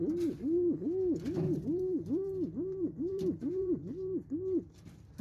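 Pigeon cooing: a rapid run of about a dozen short arched coos, roughly three a second, that stops about four and a half seconds in.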